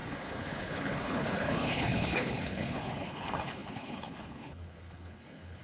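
Toyota Innova MPV passing close by on a rough, gravelly road: engine and tyre noise swell to a peak about one and a half seconds in, with a few sharp ticks, then fade. A steady low engine hum from another vehicle takes over near the end.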